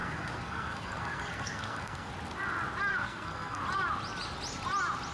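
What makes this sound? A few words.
bird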